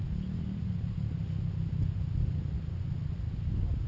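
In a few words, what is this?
dirt bike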